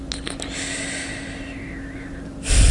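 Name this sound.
breathing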